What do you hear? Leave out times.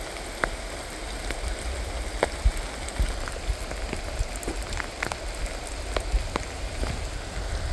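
Steady rain, an even hiss with scattered short ticks.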